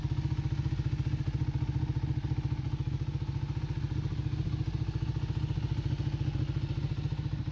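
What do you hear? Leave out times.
Ducati 1299 Panigale S's 1285 cc L-twin engine idling steadily through Akrapovic exhausts: a loud, low, rapid beat with no revving.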